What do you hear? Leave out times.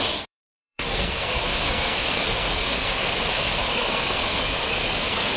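Fast white water of a monsoon-swollen rocky stream and waterfall, rushing steadily.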